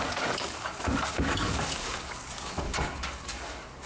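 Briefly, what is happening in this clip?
Leaves, acorns and grass clippings pouring out of a Swardman reel mower's grass catcher into a plastic trash can.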